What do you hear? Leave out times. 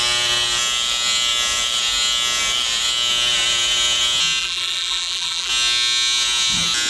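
Electric hair clippers buzzing steadily as they cut a taper at the neckline and sideburns, their tone shifting a little several times as the blade works through the hair.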